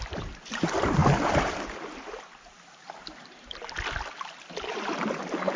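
Kayak paddle strokes in river water: the blade dips and pulls with a swishing splash every second or two, with a lull in the middle.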